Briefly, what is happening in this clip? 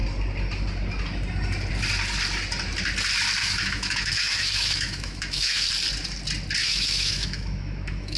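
Fried-bean production line machinery running: a steady electric motor and conveyor hum.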